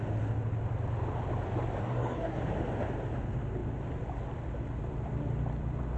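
Distant lake freighter's engines making a steady low drone across the water over a constant background hiss.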